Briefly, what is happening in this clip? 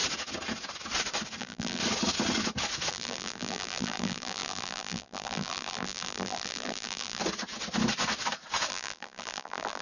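Non-scratch scouring pad scrubbing a painted wooden door.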